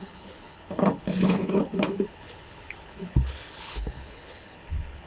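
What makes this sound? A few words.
DC motor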